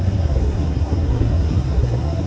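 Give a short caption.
Datsun 280ZX straight-six engine idling steadily while still warming up, heard from inside the cabin as a low, even rumble.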